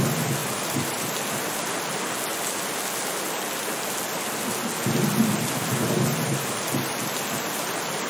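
Steady heavy rain hissing, with two low rolls of thunder: one right at the start and another about five seconds in, each fading after a second or two.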